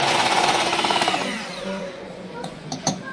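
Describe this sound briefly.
Electric hand mixer running, its beaters churning thick cream in a steel vessel to bring out butter for ghee.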